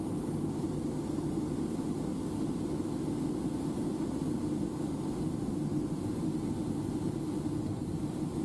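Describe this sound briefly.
Steady low rumble inside the cabin of a Boeing 757-200 taxiing after landing: the engines at taxi idle and the airliner rolling along the taxiway.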